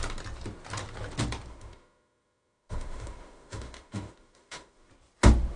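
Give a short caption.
Hard clear plastic trading-card cases (magnetic holders) clacking against one another and against a plastic basket as they are lifted out and stacked. The knocks are irregular.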